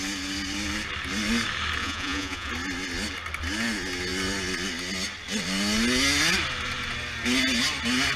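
100cc dirt bike engine revving up and down while being ridden, its pitch rising and falling with the throttle, with one long steep climb about five and a half seconds in.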